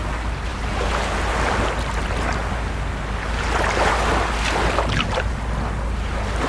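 Small waves washing up onto a sandy shore in repeated surges, with wind rumbling on the microphone.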